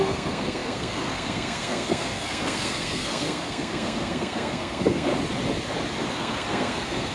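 Tokaido Shinkansen train moving along a station platform: a steady rushing rail noise.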